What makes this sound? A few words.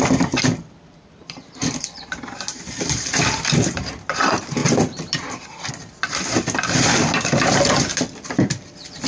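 firewood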